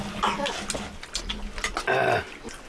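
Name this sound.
cough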